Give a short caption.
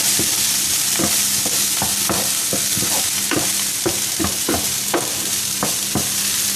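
Diced chorizo, onion and garlic sizzling in a non-stick frying pan, stirred with a wooden spatula that knocks and scrapes against the pan in irregular taps.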